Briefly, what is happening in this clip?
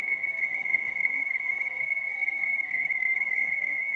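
A steady high-pitched trilling tone with a faint fast flutter, over a low hiss.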